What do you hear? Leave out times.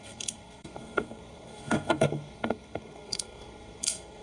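Sharp clicks and taps from a miniature plastic toy disher as its spring lever is squeezed to scoop and drop sherbet into a tiny sundae glass: a scattered run of about ten small clicks.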